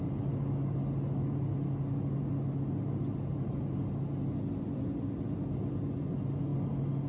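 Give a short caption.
Pilatus PC-12's single turboprop engine at takeoff power, heard inside the cabin: a steady, loud drone with a low hum, through the takeoff roll and climb-out.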